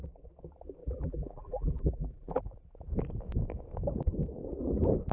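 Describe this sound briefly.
Muffled underwater sound from a camera held under creek water: a low rumble of moving water and bubbles with scattered sharp clicks and knocks.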